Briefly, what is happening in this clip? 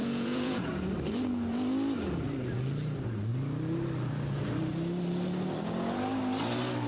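Audi Quattro Group B rally car's turbocharged inline five-cylinder engine at full stage pace, its pitch rising and falling again and again as the driver goes on and off the throttle.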